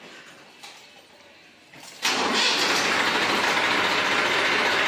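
Massey Ferguson 1035 DI tractor's three-cylinder diesel engine starting: it catches abruptly about two seconds in and then runs steadily and loud.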